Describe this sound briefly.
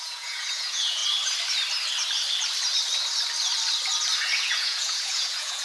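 Outdoor field ambience: many small birds chirping over a steady hiss.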